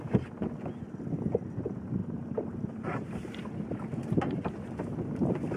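Wind buffeting the microphone and water against a small open boat, with scattered knocks and clatter as a shrimp net is handled over the side.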